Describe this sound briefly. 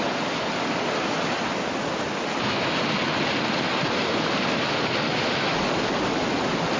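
Rushing, churning canal water flowing steadily.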